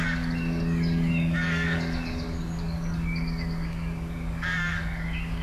Kronshagen, Deutschland - Sunday late afternoon
Spring, Sunday, late afternoon in an urban residential district. A plane, birds, cars, a motorcycle, a few people in a distance. Binaural recording, Soundman OKM II Klassik microphone with A3-XLR adapter and windshield, Zoom F4 recorder.
Kronshagen, Germany, 7 May 2017